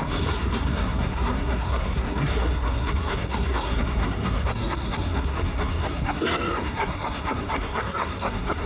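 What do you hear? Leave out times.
Fire plough.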